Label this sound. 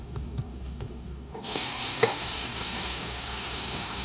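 frying food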